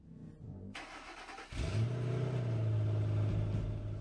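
A whoosh about a second in, then a car engine starting just before two seconds in, its pitch rising briefly and settling into a steady run.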